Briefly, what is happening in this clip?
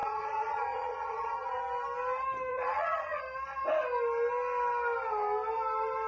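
Husky howling on cue: long, wavering howls that rise and fall in pitch and run on with hardly a break.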